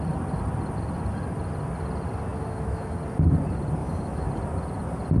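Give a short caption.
Distant aerial firework shells bursting.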